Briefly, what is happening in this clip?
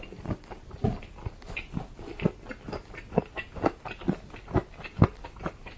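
Close-miked chewing and biting of pressure-cooked bone-in chicken in tomato sauce.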